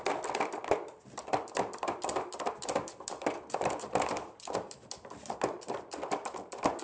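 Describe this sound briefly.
A dog pawing and nosing at a hard plastic treat-puzzle toy.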